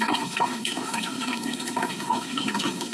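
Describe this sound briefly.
Liquid trickling and dripping steadily, a continuous spatter of small splashes, with a faint steady hum underneath.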